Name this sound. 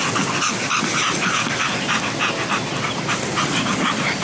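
dog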